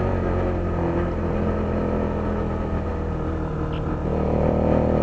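A motorized bicycle's small engine running steadily while being ridden, picking up a little near the end.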